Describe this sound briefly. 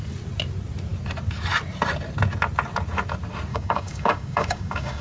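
Plastic Playmobil figures and small accessories clicking and tapping on the wooden floor of a dollhouse as they are handled.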